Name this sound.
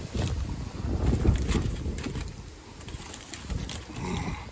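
wind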